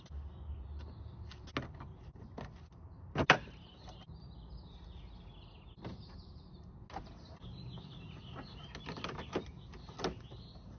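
Plastic push clips on a Honda Civic's radiator cover being pried out with a clip remover: a series of short sharp clicks and snaps, the loudest about three and a half seconds in.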